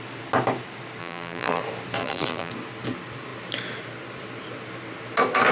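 A few sharp knocks and clatters of a plastic fidget spinner being handled and set down on a wooden desk, the loudest near the start and a pair of them near the end.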